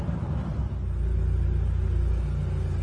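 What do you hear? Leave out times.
2021 BMW M5 CS's twin-turbo V8 exhaust revving in uneven blips.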